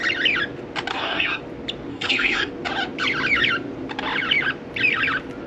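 Budgerigars chattering in a run of short, quick warbling bursts that stop about five and a half seconds in, over a faint steady hum.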